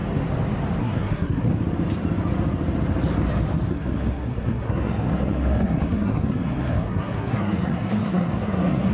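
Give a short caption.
Steady outdoor city din of road traffic and a busy station.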